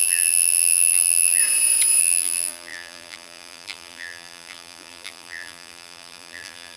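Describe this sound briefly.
Forest insects calling.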